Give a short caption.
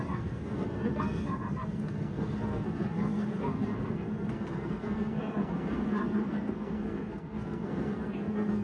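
Running noise of a JR East E233-8000 series electric train heard from the driver's cab, with a steady motor hum.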